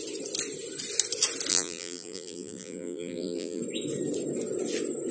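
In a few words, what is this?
handling noise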